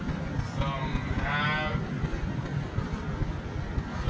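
Steady low rumble of a car driving along a road. Over it come two short voiced calls, one just under a second in and a longer, wavering one a little later.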